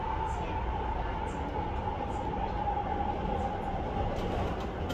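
AREX commuter train running, heard from inside the passenger car: a steady loud rumble with a high whine that drifts slightly lower, and a few light clicks near the end.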